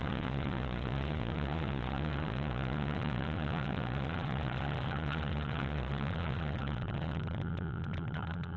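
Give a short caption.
Motorcycle engine running steadily at road speed, recorded from on the moving bike, under a loud rushing noise of wind on the microphone.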